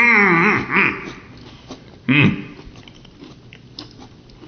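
Mint Oreo cookies being chewed, with soft crunching and faint chewing clicks. Short muffled vocal sounds are the loudest part, in the first second and again briefly about two seconds in.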